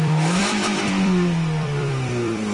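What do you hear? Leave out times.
2016 Lada Vesta's four-cylinder petrol engine free-revved while parked, in three spells of repeated blips with the pitch rising and falling.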